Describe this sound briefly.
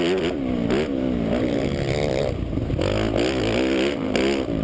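Motocross bike engine heard close up from a bike-mounted camera, revving up and dropping off again and again as the throttle is worked around the track.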